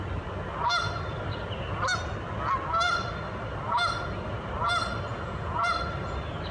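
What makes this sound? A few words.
goose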